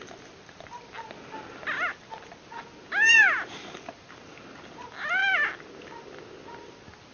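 Newborn kitten mewing three times. The first call is short and faint, the second is the loudest, and each call rises and then falls in pitch.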